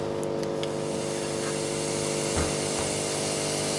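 Spa treatment machine running with a steady electric hum of several steady tones, a hiss joining about a second in. A short low thump about halfway through.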